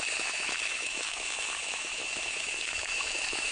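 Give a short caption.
A Woodford Iowa frost-free yard hydrant is opened with a sharp click of its handle, and water gushes from the spout.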